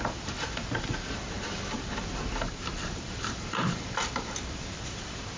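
A screwdriver undoing the screws that hold a receiver's front panel: a few faint, scattered clicks in a quiet room, the clearest about three and a half seconds in.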